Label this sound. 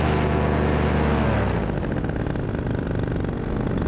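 paramotor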